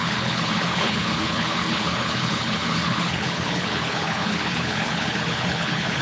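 Steady mechanical hum with a rushing hiss, the kind of noise a restaurant kitchen's burners and extractor fan make. There is a single click about half a second in, and the sound drops and changes near the end.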